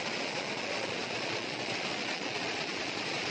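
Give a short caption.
Steady rushing of a small rocky waterfall, fast muddy water pouring down a stone chute. The stream is swollen and running fast.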